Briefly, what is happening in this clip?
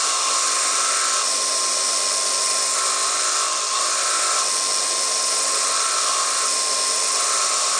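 Belt grinder running steadily while a steel knife blade is hollow-ground on its 10-inch contact wheel.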